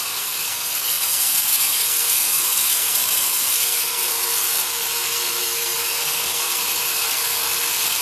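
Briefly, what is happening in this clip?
Sawmill band saw cutting a young pine cant lengthwise: a steady high hiss of the blade in the wood. The level steps up and down several times as the cut goes on.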